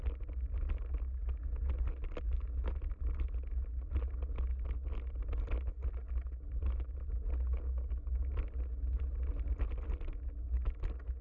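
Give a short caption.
Wind rumbling over an action camera's microphone while a mountain bike rides fast over a dirt singletrack, with frequent rattles, knocks and chain slap as the bike bounces over roots and bumps.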